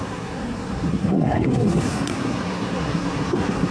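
Short wordless voice sounds, rising and falling in pitch, about one and a half seconds in, over steady wind noise on the microphone, with a sharp click near the end.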